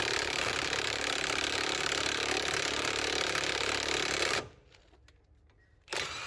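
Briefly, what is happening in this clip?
Cordless impact wrench hammering a lug nut down over washers, pulling a new wheel stud into the hub flange. It goes in a few short bursts.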